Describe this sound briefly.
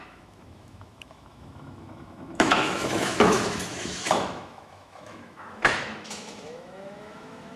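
Parts of a chain-reaction contraption built from rolls of packing tape and print-shop items rolling, sliding and knocking against a worktable.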